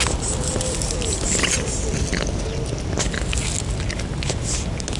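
A cat crunching dry kibble, with irregular, sharp, quiet crunches as it chews.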